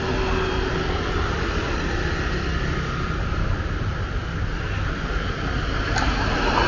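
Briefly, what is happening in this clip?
Street traffic ambience: a steady low rumble of road traffic.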